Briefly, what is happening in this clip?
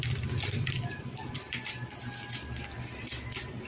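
Soft, scattered clicks and crackles of hard-boiled eggs being peeled and chewed.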